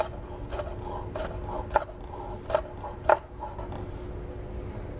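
Chef's knife cross-cutting strips of red bell pepper into dice on a wooden cutting board: several separate knocks of the blade on the board, spaced unevenly, over the first three and a half seconds.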